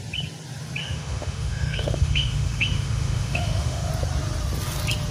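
A small bird calling with a run of short, high, down-slurred chirps, about two a second at first and then more sparsely, over a faint low rumble.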